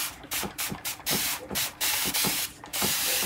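A fine-mist spray bottle sprays water over a marker drawing on canvas in a quick series of short hissing bursts, about two a second, to wet the marker ink so it can be run around.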